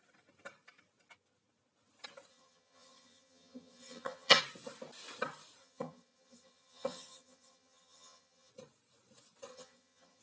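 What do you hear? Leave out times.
A plywood block and a steel washer being handled on a wooden workbench.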